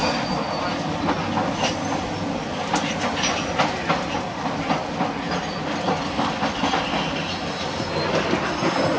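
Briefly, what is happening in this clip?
Boston Orange Line rapid-transit train running on the steel elevated structure, heard from on board: a steady rumble with irregular clicks of the wheels passing over rail joints.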